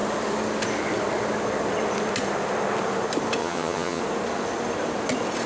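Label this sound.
hoe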